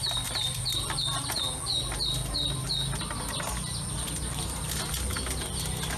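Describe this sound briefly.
Ducklings peeping.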